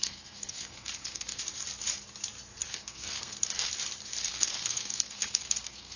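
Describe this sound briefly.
Clear plastic parts bags crinkling and rustling as they are handled and worked open, in a continuous run of irregular crackles.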